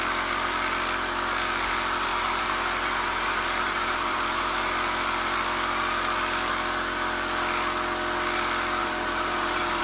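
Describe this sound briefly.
Tornador air cleaning tool blasting compressed air into a looped-fabric car floor mat, a loud steady hiss over a steady machine hum.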